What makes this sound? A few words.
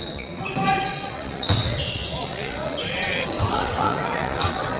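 basketball game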